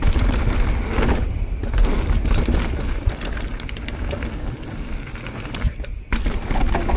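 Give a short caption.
Mountain bike riding down a trail.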